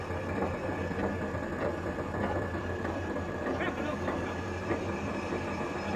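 Lathe-type spiral flight forming machine running: a steady motor hum with a thin high whine over it, and light irregular clicks.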